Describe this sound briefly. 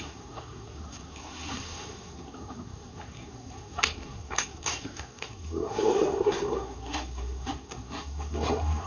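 Close-miked chewing of roti and egg curry: wet mouth clicks and smacks.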